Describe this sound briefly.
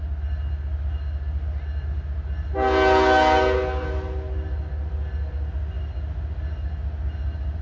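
Approaching freight train.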